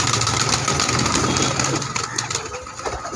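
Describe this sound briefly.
A flock of domestic pigeons flapping their wings as they pour out of a loft.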